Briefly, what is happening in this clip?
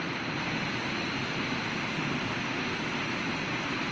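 Steady, even rushing noise of river water, with a thin high steady tone above it.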